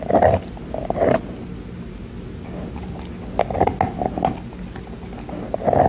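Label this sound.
dog chewing ice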